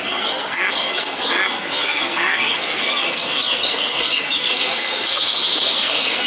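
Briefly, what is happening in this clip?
Several birds calling and chirping over steady outdoor background noise.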